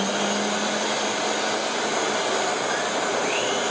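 Vacuum cleaner running steadily as it is pushed over a rug, with a brief rising whine about three and a half seconds in.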